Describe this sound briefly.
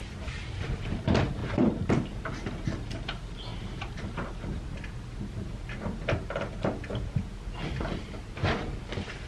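Scattered knocks and clicks of hands handling a power cable and plug at the base of a large LED red light panel leaning against the wall.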